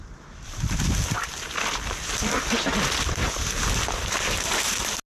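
Dry brambles and undergrowth rustling and crackling, as if being pushed through, with wind rumbling on the microphone. It starts about half a second in and stops abruptly at a cut.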